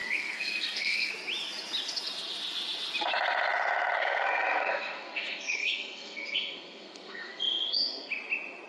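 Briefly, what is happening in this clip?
Great spotted woodpecker drumming on a tree trunk.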